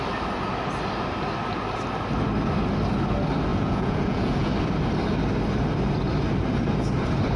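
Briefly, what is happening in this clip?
C-class (Alstom Citadis) tram approaching on street track and drawing up alongside.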